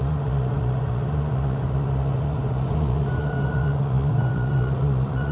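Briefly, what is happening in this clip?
Bobcat A770 skid steer's diesel engine running steadily as the machine drives and works its bucket.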